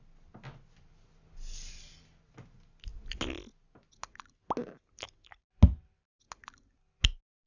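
Soft squishy and tapping foley sounds of modelling clay being handled and pressed onto a wooden cutting board. Near the end come several dull, heavier thumps as a tomato drops and bounces on the board.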